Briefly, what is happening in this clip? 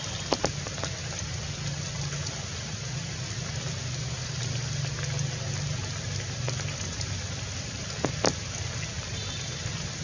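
Steady outdoor background hiss with a low rumble underneath, broken by a few scattered sharp clicks and snaps.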